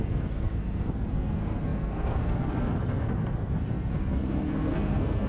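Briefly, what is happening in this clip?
Motorcycle engine cruising at about 70 km/h, with heavy wind rumble on the microphone.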